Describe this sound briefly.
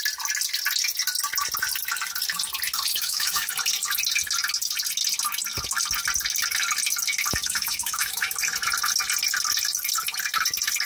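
Water bubbling and dripping in a small glass aquarium: a dense, steady patter of tiny splashes and bursting bubbles.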